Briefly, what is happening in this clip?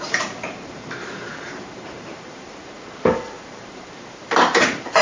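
Spatula and cup scraping and clattering against a stainless steel stand-mixer bowl.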